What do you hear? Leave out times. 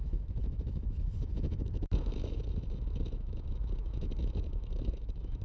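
Car driving at highway speed: a loud, steady rumble of wind buffeting the microphone mixed with road noise.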